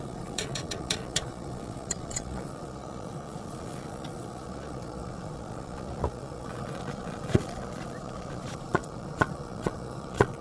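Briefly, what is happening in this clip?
Kitchen knife chopping vegetables on a wooden cutting board.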